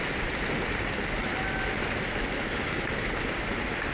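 Steady hiss of city street ambience, with distant traffic and a couple of faint ticks.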